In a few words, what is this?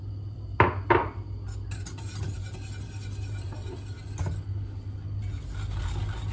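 whisk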